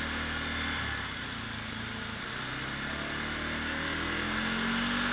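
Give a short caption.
ATV engine running while riding on sand, its pitch rising and falling several times as the throttle changes, over a steady hiss.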